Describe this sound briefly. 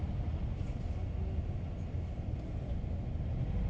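Steady interior rumble of a GAZ Next minibus under way: engine and road noise heard from inside the passenger cabin, with a couple of faint rattles.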